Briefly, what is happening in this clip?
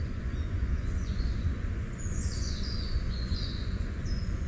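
Outdoor ambience.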